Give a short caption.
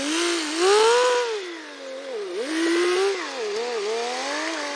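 Small vintage wheel loader's engine running, faint and thin, its pitch rising and falling repeatedly as it works the bucket.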